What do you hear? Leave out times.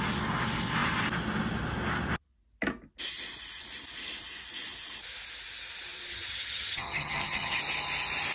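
Gravity-feed airbrush spraying paint onto a steel goalie mask cage.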